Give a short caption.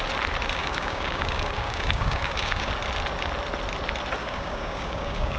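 Bicycle tyres crunching and crackling over a gravel trail, with gusts of wind rumbling on the microphone.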